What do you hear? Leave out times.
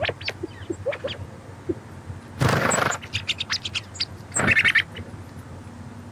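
Sparrows giving short, sharp chip calls scattered throughout.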